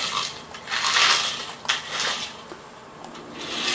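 Toy radio-controlled mini truck's small electric motor and gears whirring as it drives circles, swelling and fading. There is a short click about two seconds in, then a brief lull before the whir builds again near the end.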